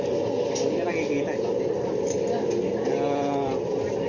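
Restaurant room noise: a steady hum with faint background voices and a few light clicks, and a drawn-out human voice sound in the last second.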